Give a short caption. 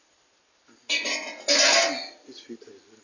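Hands mashing and squeezing wet Euphorbia hirta leaves in a metal bowl: faint rustling and squelching that comes and goes.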